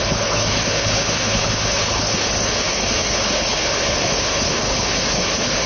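A 2004 Jeep Liberty's V6 engine idling steadily under an open hood, over a steady high hiss.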